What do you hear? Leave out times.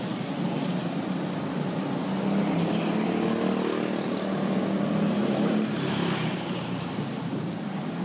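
Go-kart engines running laps of an indoor track: a steady drone.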